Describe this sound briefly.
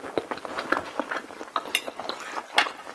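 A man chewing a mouthful of breaded, pan-fried pork cutlet: many short, irregular crunches and clicks.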